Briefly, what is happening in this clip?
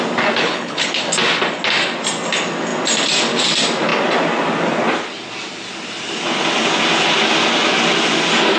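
Oxy-fuel heating torch burning with a steady hissing roar.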